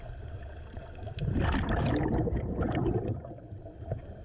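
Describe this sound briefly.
Scuba diver breathing through a regulator underwater.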